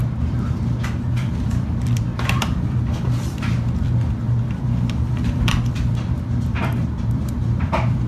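Small, scattered clicks and taps of a precision screwdriver and tiny screws being driven into a laptop's plastic base, a few seconds apart, over a steady low hum.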